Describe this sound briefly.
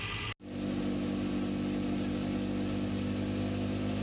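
Tractor engine driving a wheat thresher, running steadily.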